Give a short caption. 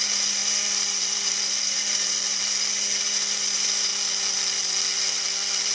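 Small electric drill running at a steady speed, its bit grinding a 3 mm hole into an 8 mm ruby ball: a steady hum under a high, hissing whine.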